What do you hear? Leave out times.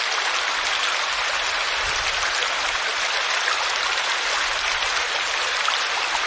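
Small forest stream spilling over rocks into a pool: steady rushing, splashing water.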